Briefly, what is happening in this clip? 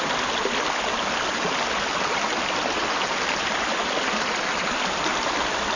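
Creek water running steadily.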